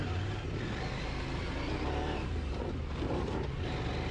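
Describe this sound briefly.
Off-road motorcycle engines running along a dirt trail, recorded by on-bike or helmet cameras in short clips.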